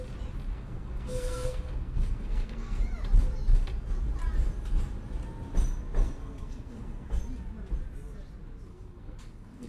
Suvorovs'kyi district, Odessa, Odessa Oblast, Ukraine - Tram ride through industrial zone
16 August 2016